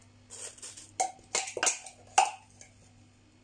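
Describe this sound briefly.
A spoon knocking and scraping against a clear plastic chopper bowl while chopped dill is spooned out into a plastic bag, with the bag rustling.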